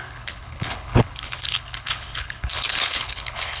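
Plastic pen packaging crinkling with faint light clicks as pens and their packs are handled. The crinkling grows louder for about a second near the end.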